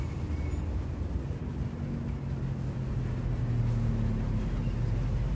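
A steady low rumble with a faint hum.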